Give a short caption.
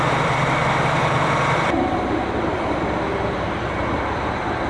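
Electric trains running along a station platform, a steady hum and rumble of motors and wheels on rail.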